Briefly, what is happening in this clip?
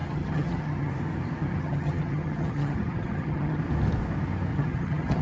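Steady engine hum and tyre rumble heard from inside a moving car, picked up by a dashcam.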